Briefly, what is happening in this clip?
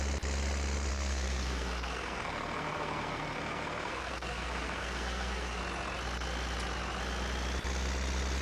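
Combine harvester engine running, its pitch wavering up and down.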